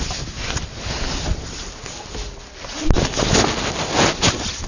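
Rustling and handling noise with scattered clicks, broken about three seconds in by one sharp, loud thump, followed by a few smaller knocks.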